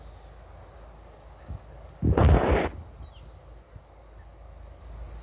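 A single loud rush of noise lasting under a second, about two seconds in, over a quiet outdoor background with faint insect and bird sounds.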